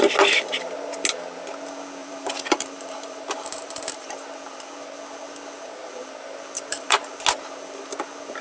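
Scattered light clicks and metallic taps of small hard objects being handled, with the sharpest pair of knocks near seven seconds in, over a faint steady hum.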